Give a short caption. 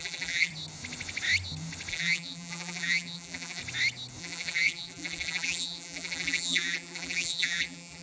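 Tsukutsuku-boshi cicada (Meimuna opalifera) male singing loudly.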